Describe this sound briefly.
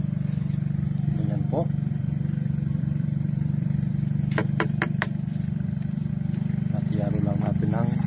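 A steady low machine hum.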